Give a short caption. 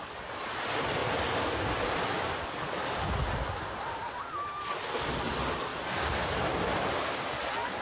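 Sea waves breaking on the shore.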